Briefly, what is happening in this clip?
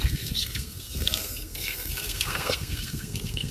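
Water trickling and dripping, with scattered light splashes and clicks, as a catch of small fish, shrimp and snails is shaken from a mesh net trap into a pot of shallow water. A low rumble runs underneath.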